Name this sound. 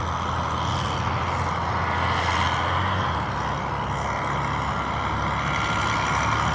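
tractor engine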